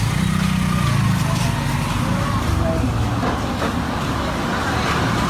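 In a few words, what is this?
engine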